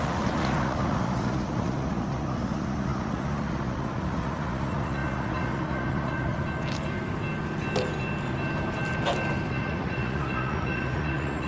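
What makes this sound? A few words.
road traffic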